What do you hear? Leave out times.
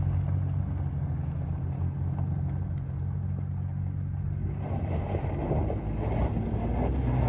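Off-road truck engine running with a steady low hum.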